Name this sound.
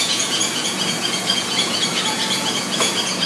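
bird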